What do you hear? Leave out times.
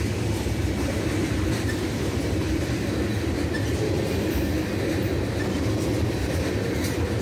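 Freight train of tank cars rolling steadily past: the continuous low rumble of steel wheels on the rails.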